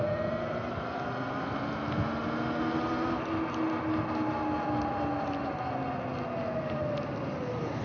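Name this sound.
electric motorbike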